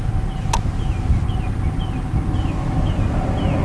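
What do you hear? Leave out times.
A low steady rumble with a thin steady tone.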